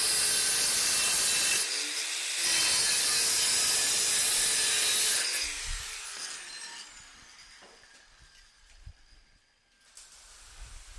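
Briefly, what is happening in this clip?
Handheld angle grinder with a cut-off wheel cutting through steel bar stock. After a light metal clink.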